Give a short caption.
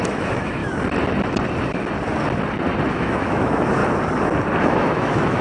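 Wind rushing over a helmet-mounted camera's microphone during a downhill ski run, a steady loud rush mixed with the hiss of skis sliding on packed snow.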